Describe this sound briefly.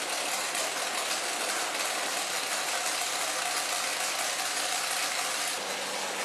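Nelson Racing Engines' naturally aspirated 474-cubic-inch all-aluminium LS V8 running steadily on an engine dyno, without revving. It is loud throughout.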